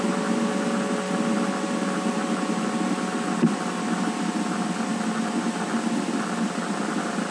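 Steady electrical hum and hiss of the recording setup, with several steady tones and a fan-like background, broken by a single sharp click about three and a half seconds in.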